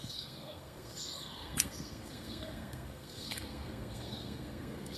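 Small birds chirping in short repeated calls, with one sharp click about two seconds in.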